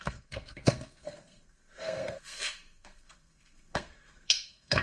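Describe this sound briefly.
Steel transmission shafts and gear clusters clicking and knocking against each other and against an aluminium crankcase half as they are fitted by hand.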